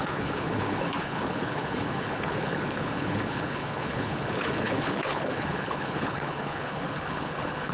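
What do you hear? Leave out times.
Open game-drive vehicle driving along a rough dirt track.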